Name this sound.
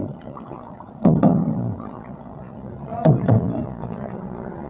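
boat hull splash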